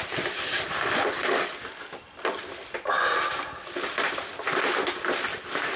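A brown paper mailer bag and the plastic wrapping inside it rustling and crinkling in irregular handfuls as a box is worked out of it by hand. The rustling goes quiet briefly about two seconds in, then resumes.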